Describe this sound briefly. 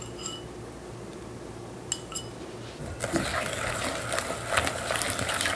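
Wire balloon whisk beating creamed butter and sugar in a glass bowl, its wires clicking and scraping rapidly against the glass.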